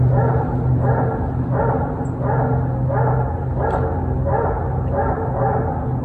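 A hound barking over and over at a steady pace, about one and a half barks a second: a hound's tree bark, the sign that it has an animal treed.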